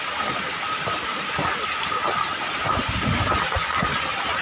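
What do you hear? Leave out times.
Steady rush of flowing water from a mountain stream, with a few faint clicks and knocks scattered through it.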